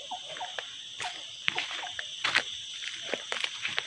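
Footsteps on dry leaves and bare ground, a string of short crunches and clicks, over a steady high-pitched drone of forest insects, with a few short animal calls.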